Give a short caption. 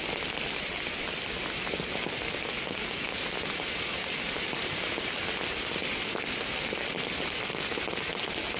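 Steady rain falling on a surface.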